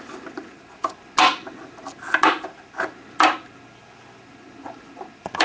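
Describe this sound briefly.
Plastic magic cups being handled and set down on a tabletop tray: about half a dozen sharp knocks with smaller clicks between them.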